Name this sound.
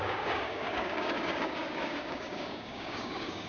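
jet engine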